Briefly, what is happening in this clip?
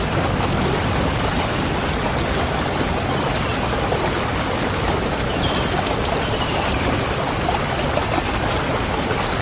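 Steady rush of falling water from a waterfall. A few faint, short bird chirps come and go over it.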